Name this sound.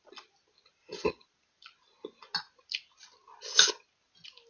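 chewing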